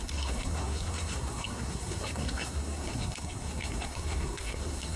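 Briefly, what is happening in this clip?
Close-up chewing and biting of a person eating grilled catfish: many small wet mouth clicks and smacks.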